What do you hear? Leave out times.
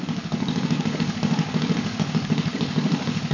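Built Predator 212 single-cylinder four-stroke go-kart engine with a hot cam, 24 mm flat-slide carburetor and open header pipe.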